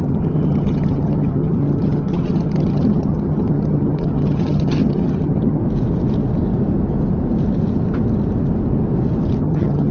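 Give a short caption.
Steady cabin noise of an airliner in flight: a constant low rush at an even level.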